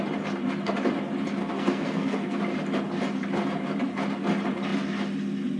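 Hotpoint front-loading washing machine tumbling on its rinse: water sloshing and wet clothes splashing in the turning drum over a steady motor hum. The sloshing eases about four and a half seconds in.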